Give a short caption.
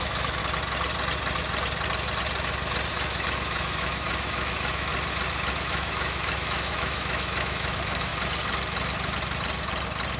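Tractor diesel engines idling steadily at an even pitch.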